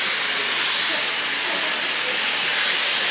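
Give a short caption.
Steam locomotive 18 201 letting off steam.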